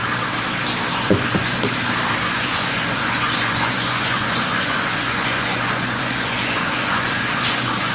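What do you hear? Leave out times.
Steady rushing of running water with a low hum underneath.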